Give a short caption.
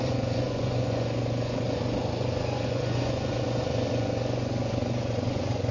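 Single-cylinder four-stroke ATV engine running steadily while riding along a dirt trail.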